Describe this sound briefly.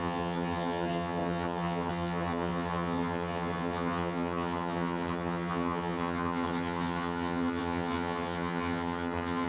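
Tap water running steadily, an even rushing sound that swells a little and eases again.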